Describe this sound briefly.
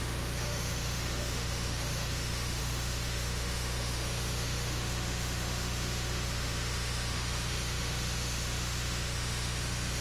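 Hustler 4200 psi gas-engine pressure washer running steadily, with the wand's high-pressure spray hissing against a concrete driveway.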